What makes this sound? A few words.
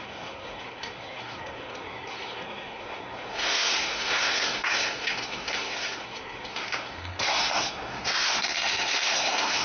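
footsteps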